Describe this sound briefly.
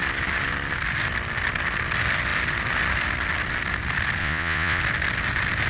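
KTM 530 EXC-R single-cylinder four-stroke dirt bike riding at speed.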